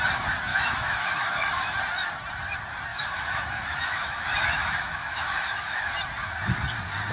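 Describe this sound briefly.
A large flock of wild geese in flight, many birds honking at once in a dense, continuous chorus that slowly grows fainter.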